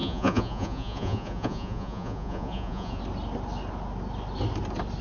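A few light clicks and taps of plastic dash trim being handled and fitted into place by hand, mostly in the first two seconds, over a low steady background.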